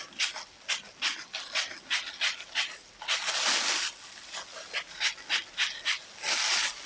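Temporary pink hair-colour spray hissing onto hair in two sprays of under a second each, amid a run of quick short rustles about three a second.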